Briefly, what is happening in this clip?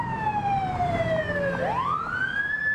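Fire truck sirens.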